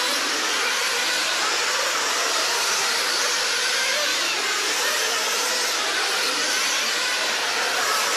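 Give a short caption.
Several nitro RC sprint cars' small two-stroke glow engines running flat out together as the pack laps the oval, a steady high-pitched whine that never lets up.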